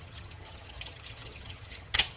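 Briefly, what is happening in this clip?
Coarse salt sprinkled by hand over whole fish in a metal pot: irregular light crackles and ticks of falling grains.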